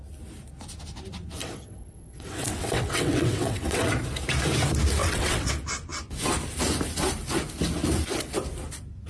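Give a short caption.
Rustling and scratching of a cat moving about inside a torn cardboard box. Later, a cat yowls several times, each call gliding up and down in pitch.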